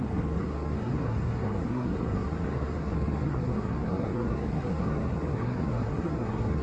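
Steady jet engine and airflow noise inside an Airbus A320's cabin in flight: a low, even rush with a faint steady hum, and a second higher hum joining about two and a half seconds in.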